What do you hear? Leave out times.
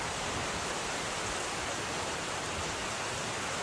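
Steady rush of flowing river water, an even hiss with no distinct events.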